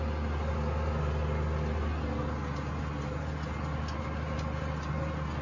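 New Holland farm tractor's diesel engine running steadily under load while pulling a seed drill through the field, heard from the operator's seat.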